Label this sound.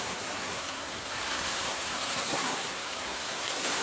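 waves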